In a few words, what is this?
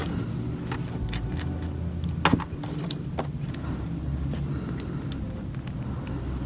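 bottles handled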